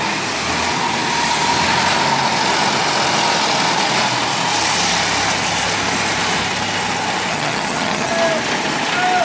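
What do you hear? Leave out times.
Diesel engine of an Escorts Hydra 12 pick-and-carry crane running steadily as the crane drives and works.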